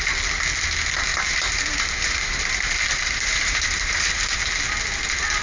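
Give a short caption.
Cooked rice sizzling and crackling in a hot frying pan as handfuls of it are crumbled in for fried rice: a steady hiss dotted with small sharp crackles.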